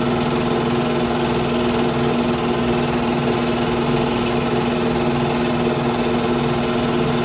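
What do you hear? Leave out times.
Steady hum and whir of a film projector running, with no change in pitch or level.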